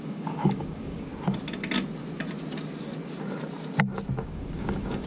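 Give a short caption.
Wiring harness being handled and fitted into place: a few light, scattered clicks and rubs of plastic loom and connector against metal, over a steady low background.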